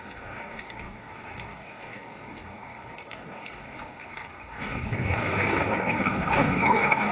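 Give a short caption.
Scuba diver's exhaled bubbles gurgling out of the regulator, heard underwater.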